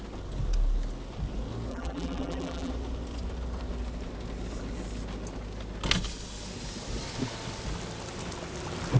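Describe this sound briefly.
Small car's engine running as it is driven slowly through floodwater in heavy rain, with rain on the body.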